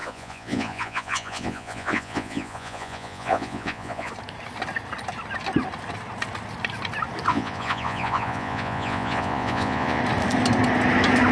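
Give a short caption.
Flock of Cornish Cross broiler chickens clucking and calling.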